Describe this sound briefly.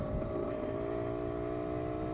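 Dirt bike engine running while riding along a dirt trail, pitch holding mostly steady with brief dips and changes a few times as the throttle is eased and reapplied. Wind rumble on the microphone underneath.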